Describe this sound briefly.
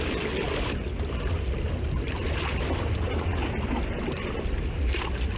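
Steady wind noise on the microphone over small sea waves lapping against rocks, with a few faint sharp splashes or clicks now and then.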